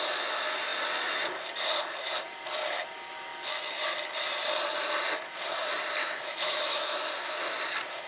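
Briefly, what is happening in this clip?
A hand-held turning tool cutting a spinning bolly gum pen blank on a Woodfast wood lathe.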